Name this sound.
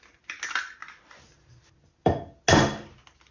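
egg cracking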